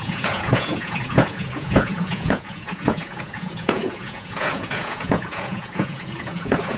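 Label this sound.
knife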